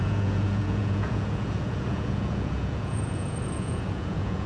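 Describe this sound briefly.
Downtown city traffic.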